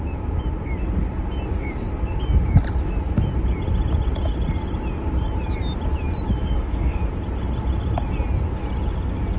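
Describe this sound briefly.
Scattered bird chirps over a low wind rumble.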